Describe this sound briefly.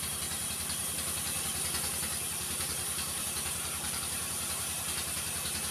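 Engine-driven log sawmill running steadily.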